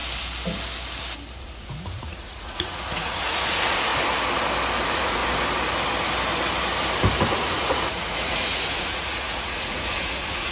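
Sliced mushrooms and shallots sizzling in a hot cast-iron skillet, stirred and scraped with a wooden spoon, with small knocks of the spoon on the pan. The sizzle drops away about a second in, then returns as a louder, hissier sizzle once Marsala wine is in the pan, its alcohol steaming off as it deglazes.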